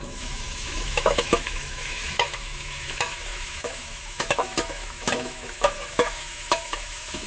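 Chopped beef innards sizzling in hot oil in a pan, being sautéed and stirred, with irregular scrapes and knocks of the utensil against the pan over the steady sizzle.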